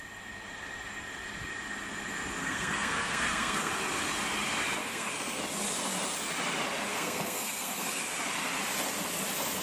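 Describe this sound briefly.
South Western Railway passenger trains running through at speed. First a Class 159 diesel multiple unit under power.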